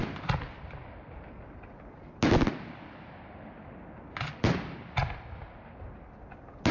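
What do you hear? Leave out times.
Aerial firework shells bursting. First comes a dense stretch of rapid crackling and bangs.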